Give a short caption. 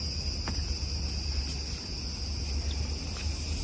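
Steady high-pitched drone of a forest insect chorus.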